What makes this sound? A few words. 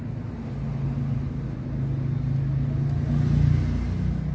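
vehicle engine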